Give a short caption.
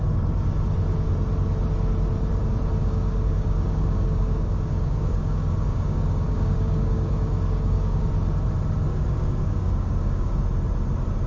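Grob G109B motorglider's 100 hp Rotax 912 engine and MT constant-speed propeller running steadily, heard from inside the cockpit as a deep rumble with a steady whine over it.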